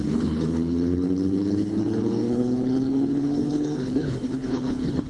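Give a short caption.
Suzuki GSX650F's inline-four engine running at a steady cruise under wind noise.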